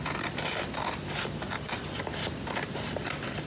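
Scissors snipping through scrapbook paper: a run of faint, uneven snips trimming a thin overhanging strip off the edge.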